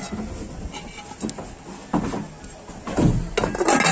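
Aluminium lid knocking and clattering as it is set onto a metal cooking pot, a few scattered knocks building to the loudest clatter about three and a half seconds in.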